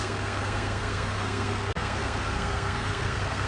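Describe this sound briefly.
Steady machine roar with a strong low hum from a sangak bakery's oven and equipment.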